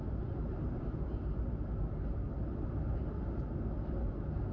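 Steady low rumble inside the cabin of an Airbus A220-100 on the ground before takeoff: its Pratt & Whitney geared turbofans and the cabin air system, heard as an even drone with no change in pitch.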